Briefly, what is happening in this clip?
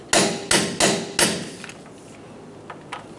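Ratchet wrench clicking as the brake caliper mounting bolts are tightened.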